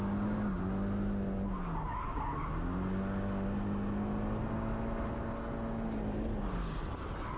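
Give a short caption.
Nissan S13 drift car driven hard: its engine revs climb and fall again and again as it is throttled through the corners, with tyres squealing in short bursts several times.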